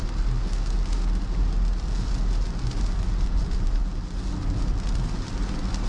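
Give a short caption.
Steady road noise inside a car driving through rain: a low rumble of engine and tyres with the hiss of tyres on the wet road.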